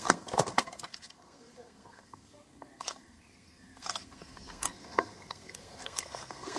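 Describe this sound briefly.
Handling noise from a camera carried while left running by accident, with clicks, knocks and rustles plus footsteps on grass.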